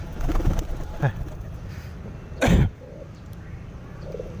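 Domestic pigeon flapping its wings as it is let go from the hand, then a single short, loud cough-like burst about two and a half seconds in.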